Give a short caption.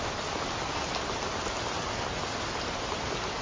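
Steady rain: an even, unbroken hiss with scattered sharp ticks of individual drops.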